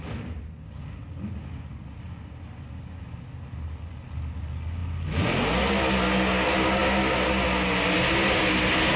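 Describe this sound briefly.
Supercharged Chevy Nova SS drag car's V8 running with a lumpy idle.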